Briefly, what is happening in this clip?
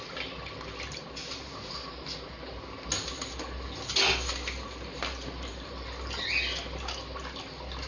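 Washed rice being tipped into a pot of boiling water, with watery splashing and small scraping noises.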